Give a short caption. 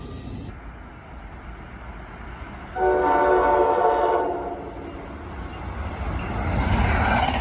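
NJ Transit bilevel commuter coaches rolling past along the platform, their rumble fading away.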